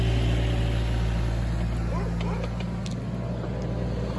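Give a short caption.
Steady low hum of bees foraging in the blossoms of a flowering tree.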